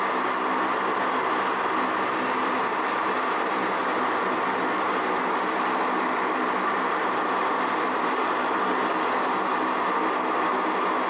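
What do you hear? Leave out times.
Aircraft engines running steadily: a loud, even roar with several steady tones in it, holding level without coming nearer or going away.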